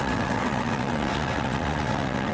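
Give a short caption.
Jeep Wrangler TJ engine running steadily as it drives slowly along a dirt track, heard from inside the cab.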